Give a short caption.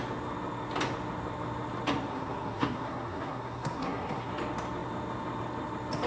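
Poreba TPK-80/3M heavy engine lathe running, its 32-inch four-jaw chuck turning.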